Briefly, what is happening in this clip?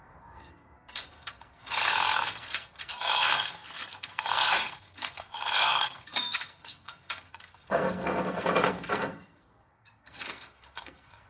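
Manual chain hoist being worked by its hand chain to lift a load: rattling chain and clicking ratchet.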